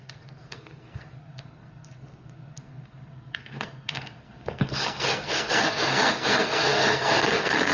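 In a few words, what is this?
drill-driver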